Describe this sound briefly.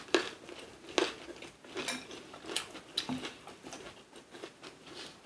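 Chewing and biting into a raw yellowtail wrap in a fresh napa cabbage leaf.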